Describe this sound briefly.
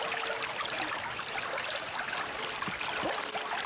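Small stream running, a steady babble of moving water dotted with many small splashes and clicks.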